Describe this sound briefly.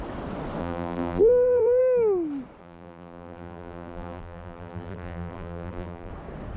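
Rushing, splashing water as a kayak runs a small riffle of rapids.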